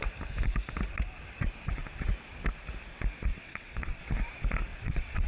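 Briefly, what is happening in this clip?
Kayak paddling through a whitewater rapid: rushing water with many sharp, irregular splashes and knocks from paddle strokes and water hitting the boat.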